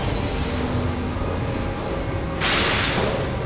Düsseldorf, Ehrenhof, Museum Kunstpalast, media exhibition - düsseldorf, ehrenhof, media exhibition
media exhibition - paik award 2010 within the nam june paik exhibition - here sounds of a plastic bag motor installation
soundmap d - social ambiences, art spaces and topographic field recordings